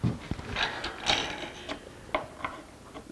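Wooden cauls and their springs being fitted and adjusted on a guitar side-bending machine: a series of irregular clicks and knocks.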